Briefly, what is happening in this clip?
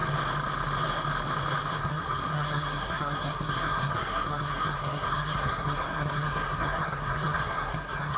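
Suzuki Intruder VS700's V-twin engine running steadily, a constant drone with no clear change in speed.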